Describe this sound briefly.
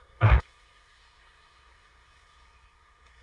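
Outdoor tennis play.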